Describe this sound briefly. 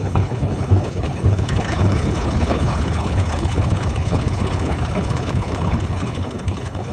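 Jaw crusher running and crushing rock, a continuous dense run of rapid knocks and crunching stone over a steady machine drone.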